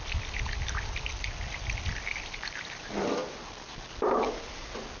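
PB Blaster penetrating oil poured from its can through a plastic funnel into a spark plug hole of a 1924 Fordson Model F engine, a fine patter for about three seconds. Then two short knocks, the second and louder about four seconds in.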